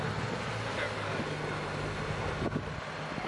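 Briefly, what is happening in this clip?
Pontoon boat under way.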